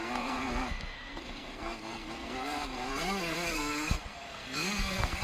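Yamaha YZ125's single-cylinder 125 cc two-stroke motocross engine, ridden hard with the throttle on and off, its pitch climbing and falling again and again. Near the end it drops sharply, then climbs back up, with a couple of short thumps.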